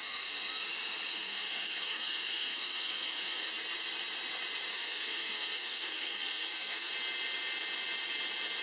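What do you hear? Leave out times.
Motor-driven Lego Technic four-blade variable-pitch propeller spinning at small blade pitch: a steady high whir with a rush of air from the blades.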